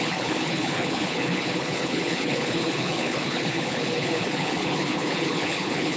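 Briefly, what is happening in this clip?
Cable extrusion line running: a steady, dense mechanical noise from its motors and drives, with a few faint steady hums.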